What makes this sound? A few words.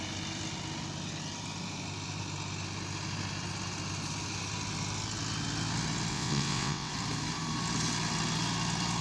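tractor engine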